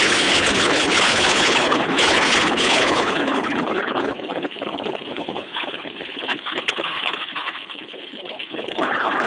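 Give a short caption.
Heavy wind buffeting the microphone of a camera on a bicycle speeding downhill on a gravel road.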